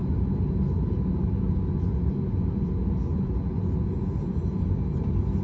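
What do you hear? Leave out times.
Inside the cabin of a Boeing 737-900ER taxiing: a steady low rumble from its CFM56 engines at idle and the airframe rolling, with a low hum that comes and goes and a faint steady whine.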